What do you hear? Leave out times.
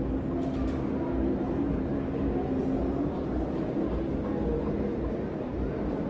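A man's voice humming a steady, held low drone into a microphone as part of a chanted rain incantation, over a continuous low rumble.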